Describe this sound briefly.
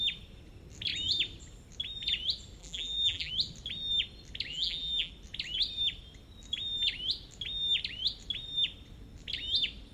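Scarlet-backed flowerpecker calling.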